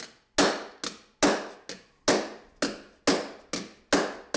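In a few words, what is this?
hammer on metal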